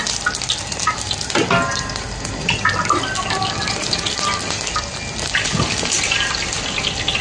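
Hot oil ladled slowly over pork belly skin, running off in a steady sizzle with dense crackling pops as the skin puffs and crisps, and a couple of brief metallic clinks.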